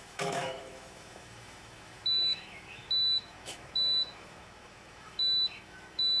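Induction cooktop's control panel beeping five times, short identical high-pitched beeps as its buttons are pressed to switch it on and set the heat. Near the start there is a single metal clank with a brief ring.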